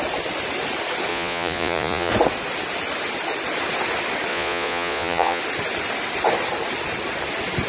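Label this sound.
rain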